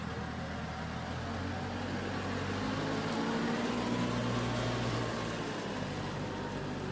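Diesel engine of a CASE TX170-45 telehandler running as the machine drives off. The engine note rises and grows louder through the middle, then eases back to a steady run.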